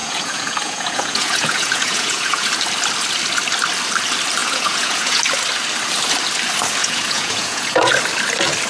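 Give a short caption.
Water trickling.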